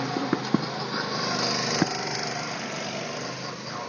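Small go-kart engines running as karts drive around the track, a steady buzzing drone that eases off slightly toward the end, with a few sharp clicks in the first two seconds.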